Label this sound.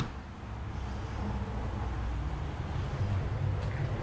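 cordless drill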